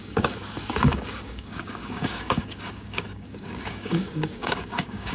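Cosmetic packaging handled by hand: an irregular series of sharp taps and clicks with light rustling, the loudest about half a second in.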